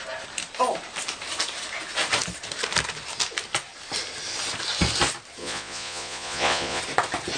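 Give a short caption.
Five-week-old English Bull Terrier puppies scrambling about on a person's lap and the carpet: a steady run of soft scuffs, clicks and rustles from their paws and bodies.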